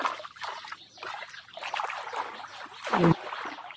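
Water sloshing and splashing irregularly as someone wades and churns up a shallow canal, with a louder splash about three seconds in.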